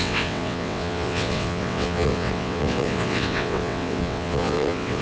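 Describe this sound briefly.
A sheet of A4 paper being folded and its creases pressed flat by hand: faint scattered rustles and crinkles with a few sharper taps.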